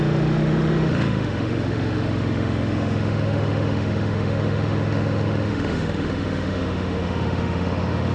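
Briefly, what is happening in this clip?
2024 Harley-Davidson CVO Road Glide ST's Milwaukee-Eight 121 V-twin running through a Screaming Eagle exhaust while ridden.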